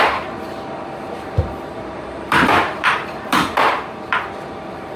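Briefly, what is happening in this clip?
Air hockey puck clacking against the mallets and the table's rails in quick exchanges of play. The sharp knocks come in clusters.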